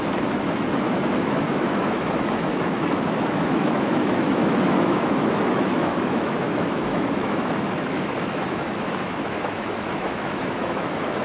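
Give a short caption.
Steady rushing noise that swells and ebbs slowly, without any clicks or tones.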